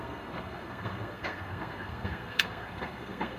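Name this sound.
click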